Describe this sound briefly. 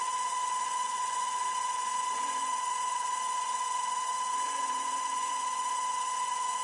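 Chuck of a DIY micro lathe built from a CNC rotary axis spinning up, running and spinning down.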